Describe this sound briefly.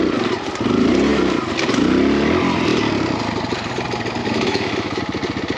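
Dirt bike engine working up a steep rocky climb, the revs rising and falling over and over as the throttle is blipped, with clatter from the bike over the rocks.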